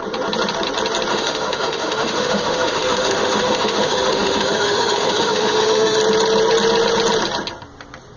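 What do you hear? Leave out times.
Vintage Singer 15-91 sewing machine running under its electric motor, stitching through six layers of denim.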